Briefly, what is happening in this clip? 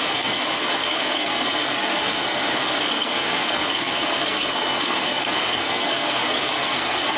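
Logan metal lathe running with an end mill in its collet, milling the tool-post nut block under power feed: a steady machining noise with a constant high whine.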